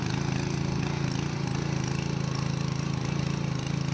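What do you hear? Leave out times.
A 7 HP petrol power weeder's engine running steadily under load while its 32-blade rotary tines churn through dry soil.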